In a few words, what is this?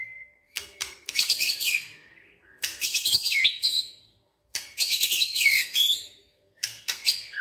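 shama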